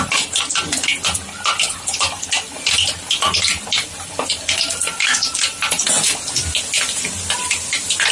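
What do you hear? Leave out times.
Sweet dough cutouts deep-frying in hot Dalda oil in an iron kadai: a continuous sizzle of dense crackles and pops.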